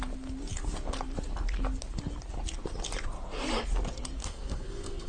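Close-miked mouth sounds of eating soft mousse cake off a spoon: wet smacking and chewing made up of many quick clicks, with a slurp-like smear near the middle.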